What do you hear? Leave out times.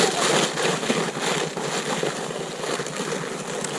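A sled sliding down snow: a rough scraping hiss that fades as it moves away.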